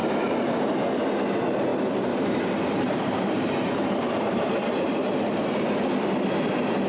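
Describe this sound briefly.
Empty double-stack well cars of a fast freight train rolling past close by: loud, steady wheel-on-rail noise with a faint, regular clicking of wheels over the rail.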